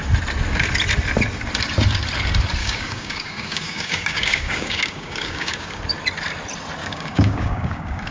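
Small irregular plastic clicks and rattles as a Lego locomotive is handled and set onto plastic Lego track, with a few dull knocks.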